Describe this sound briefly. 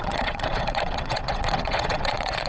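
Jeep Wrangler driving over a rough dirt trail: the engine runs low under a constant dense rattling and clicking.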